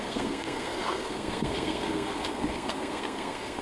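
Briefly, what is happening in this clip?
A throw ball and its line tossed up into a beech tree.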